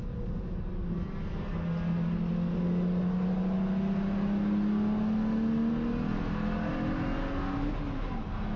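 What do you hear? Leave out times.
BMW E92 335i race car's N54 twin-turbo inline-six engine at racing speed.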